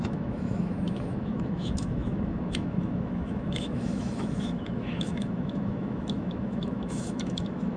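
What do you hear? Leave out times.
Small, irregular metallic clicks and scrapes of tweezers and a soldering iron tip against a typewriter's escapement dog as a broken tooth is soldered back on, over the steady hum of a fan.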